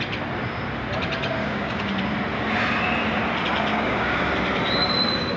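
Steady street traffic noise, swelling as a vehicle passes from about two and a half seconds in, with several short bursts of rapid high bird chirping. A brief high whistle-like note comes near the end.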